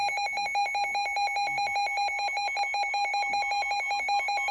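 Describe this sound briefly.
Midland S.A.M.E. weather alert radio sounding its alarm for a tornado warning.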